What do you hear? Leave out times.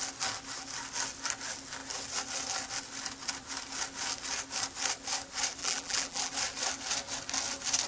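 Toothbrush bristles scrubbing a vinegar-wet circuit board, rapid back-and-forth scratchy strokes going on without a break. It is the cleaning of corrosion from the board's solder side.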